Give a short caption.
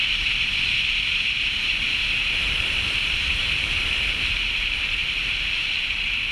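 Steady rush of wind and tyre noise from a car driving down a snow-covered highway.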